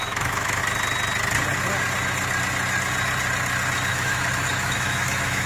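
A 2005 JCB 3CX backhoe loader's four-cylinder diesel engine running steadily at idle, with a low, even engine note.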